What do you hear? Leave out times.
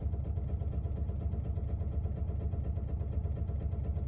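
Isuzu Erga KL-LV280L1 city bus's diesel engine idling steadily, its pitch and level unchanging.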